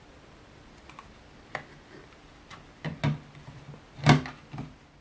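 Scattered small plastic clicks and knocks from hands plugging cable connectors into the 3D printer's stepper motor and handling its screen unit. The clicks grow louder toward the end, with the strongest knock about four seconds in.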